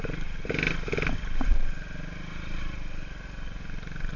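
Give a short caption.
AJP PR3 240 enduro motorcycle's single-cylinder engine running and revving up and down over rough, rocky ground, with frequent knocks and clatters from the bike striking rocks and roots.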